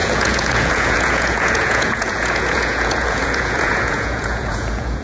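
Audience applauding, the clapping thinning out toward the end.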